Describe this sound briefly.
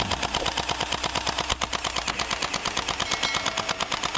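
Toy gel blaster firing full-auto: a long, rapid, even rattle of shots.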